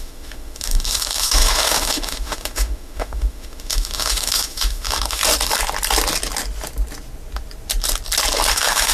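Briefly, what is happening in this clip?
Foil trading-card packs being crinkled and torn open by hand, in several separate bursts of crackly rustling with quieter pauses between.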